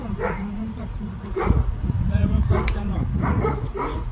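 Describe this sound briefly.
A dog barking repeatedly in short bursts, sounding aggressive.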